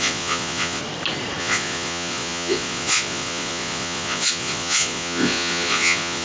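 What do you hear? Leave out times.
Scattered small clicks and snaps of plastic Kre-O construction-toy pieces being handled and fitted.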